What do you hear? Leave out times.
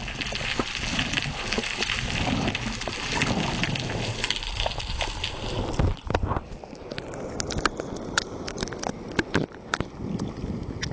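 Water sloshing and bubbling around an underwater camera as the swimmer moves up through the surface.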